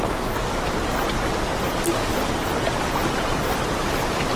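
Steady rush of flowing river water, with a brief click about two seconds in.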